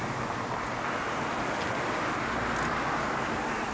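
Street traffic: a steady rush of vehicles driving past, with a low engine drone coming in about halfway through.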